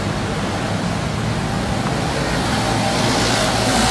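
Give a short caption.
Road traffic: a steady low hum of engines running.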